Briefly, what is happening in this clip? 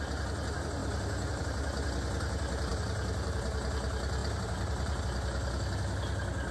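A 1986 Cummins small-cam NH/NT 855 six-cylinder diesel, 14 litres, running steadily at idle on a test stand during its test run.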